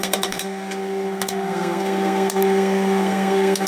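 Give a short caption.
Claw hammer tapping nails into a wooden chair frame, in several quick runs of sharp strikes with short pauses between them. A steady hum runs underneath.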